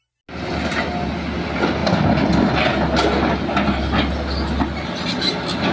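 Hitachi hydraulic excavator's diesel engine and a dump truck's engine running with a steady low hum, with scattered clanks and thuds as the bucket dumps soil into the truck's steel bed. It starts suddenly about half a second in, after near silence.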